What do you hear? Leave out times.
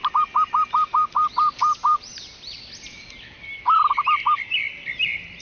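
Wild birds calling.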